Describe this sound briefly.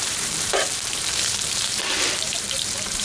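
Ham, sausage, beef and onions sizzling in oil on a flat steel griddle, with metal tongs clicking and scraping against the griddle as the food is turned.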